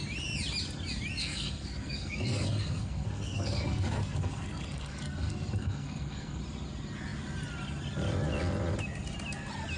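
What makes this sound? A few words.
birds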